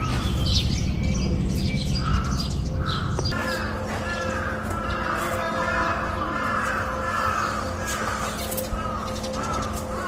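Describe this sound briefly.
Crows cawing in runs of short repeated calls, over a steady low background rumble.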